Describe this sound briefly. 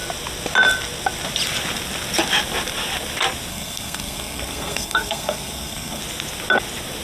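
Scattered light clicks and knocks.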